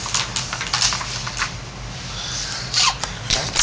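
Paper handling on a desk: scattered light clicks and rustles over a low steady hum, then a couple of sharp knocks near the end as a hand grabs and slides the paper sheet.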